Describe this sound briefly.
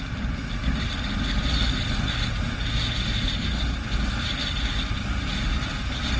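Steady wind rush on the microphone over the drone of a moving vehicle's engine while riding along a road.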